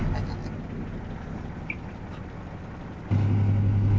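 The diesel engine of a 1962 Mercedes-Benz 312 bus running with a low rumble. About three seconds in it suddenly becomes louder, a steady low idling hum.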